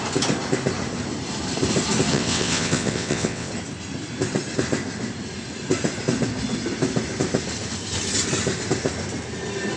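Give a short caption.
Loaded container flatcars of a long freight train rolling past close by.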